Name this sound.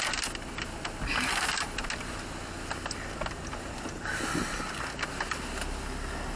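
keys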